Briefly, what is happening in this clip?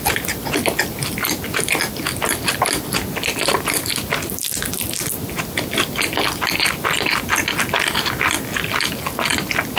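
Close-miked chewing and biting of a sugar-crusted apple cinnamon doughnut, with frequent irregular sharp mouth clicks.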